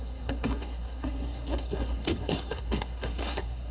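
Handling noise: scattered light clicks and taps as a phone camera is moved and turned, over a steady low hum.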